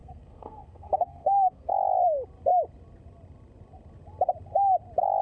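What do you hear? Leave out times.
Spotted dove cooing.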